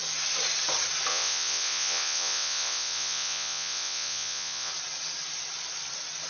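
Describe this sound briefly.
Food frying in oil in a covered pan.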